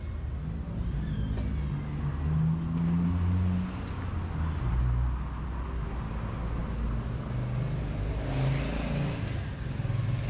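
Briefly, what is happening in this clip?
City street traffic: car and bus engines running close by as a steady low rumble.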